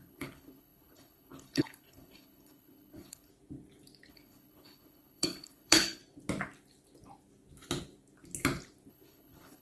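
A spoon stirring thick, creamy fruit salad in a glass bowl, making soft wet squelches in short bursts. They are loudest about five and a half seconds in.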